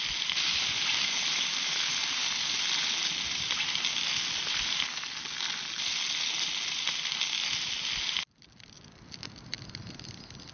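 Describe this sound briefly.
Brook trout frying in a pan over a campfire: a loud, steady sizzle.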